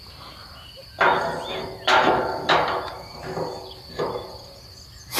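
Steel panel gate leaf knocked against its post several times, giving short ringing metallic clanks, as the lock fails to catch: the handle and its mounting plate get in the way of the lock. A short rush of noise near the end.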